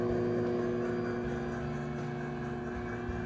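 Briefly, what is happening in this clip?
ChefWave Milkmade nut milk maker running its self-clean cycle.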